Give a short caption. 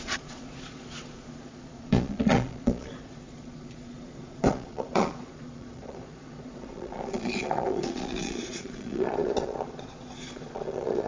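A gloved hand kneading gyoza filling of ground meat, cabbage and shiso in a glass bowl.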